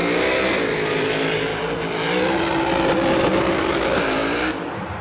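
Monster truck engine revving hard, its pitch rising and falling, over a loud rushing noise. It cuts in abruptly at the start and drops off about four and a half seconds in.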